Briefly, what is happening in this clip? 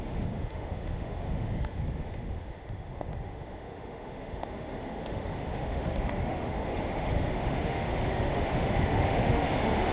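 Airflow rushing over the microphone of a camera flying on a tandem paraglider, swelling and fading as the glider turns. A wavering whistle rides on it.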